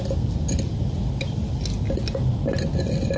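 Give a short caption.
A walking cane used as a hammer, knocking something into place: a run of irregular light clinking taps.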